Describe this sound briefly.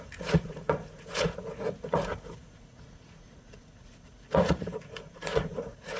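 Chef's knife chopping mushrooms on a wooden cutting board: a series of irregular blade knocks against the wood.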